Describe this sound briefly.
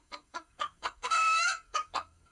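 Chickens clucking in quick repeated notes.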